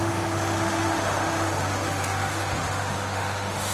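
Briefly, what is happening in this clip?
Self-propelled crop sprayer (Pla Map II 3500) driving past while spraying.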